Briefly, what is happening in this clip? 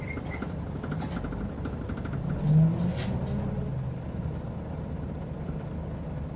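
Scania L94UB bus's nine-litre six-cylinder diesel engine running on the move with a steady low rumble.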